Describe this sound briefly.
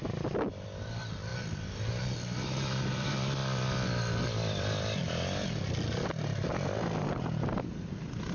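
Trail motorcycle engines revving hard on a steep muddy hill climb, the pitch rising and falling repeatedly as the riders work the throttle.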